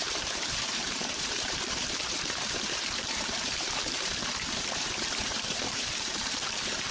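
Wide, multi-tiered waterfall cascading over rock ledges: a steady rush of falling water.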